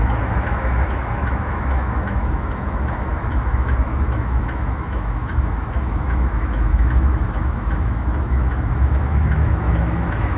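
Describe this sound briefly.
Lenzkirch-style German quarter-strike mantel clock movement ticking steadily, its pendulum escapement beating evenly, over a low steady rumble.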